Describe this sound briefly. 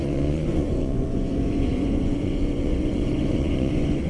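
2017 KTM Duke 125's single-cylinder four-stroke engine, on its stock exhaust, accelerating hard from about 35 to 55 mph.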